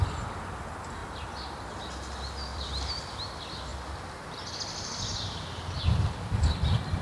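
Small birds chirping and trilling over quiet outdoor background noise, with a few low rumbling swells about five and a half to six and a half seconds in.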